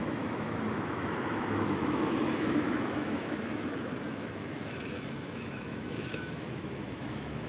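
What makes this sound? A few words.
traffic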